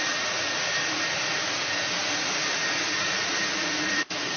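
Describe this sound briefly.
Handheld electric disinfectant fogger running steadily: a blower motor's whine over a loud hiss of air and spray mist.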